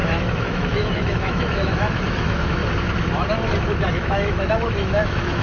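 Steady low rumble of an idling vehicle engine, with people talking faintly over it.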